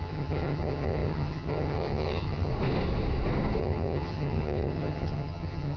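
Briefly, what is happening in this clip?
Passenger train running along the track, a steady loud rumble heard from inside the carriage.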